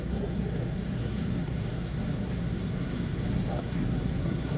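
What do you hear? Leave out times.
Westinghouse 14,500-watt portable generator engine running at a steady constant speed, a continuous low drone with no change in pitch.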